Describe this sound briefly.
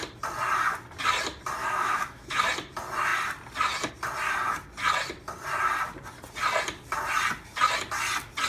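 Lie-Nielsen hand plane with a 55-degree high-angle frog cutting a chamfer along the edge of a wooden molding-plane blank.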